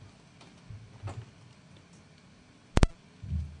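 Microphone handling noise: a handheld microphone taken up, giving one sharp loud thump about three seconds in and a brief low rumble after it, with a few faint low knocks before.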